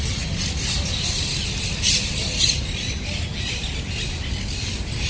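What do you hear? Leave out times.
Several birds calling and chirping in short, repeated calls, over a steady low rumble.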